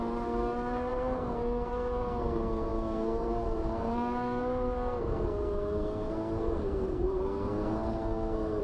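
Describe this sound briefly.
Motorcycle engine running at fairly steady revs, its pitch easing up and down a little, with wind rushing over the microphone while riding.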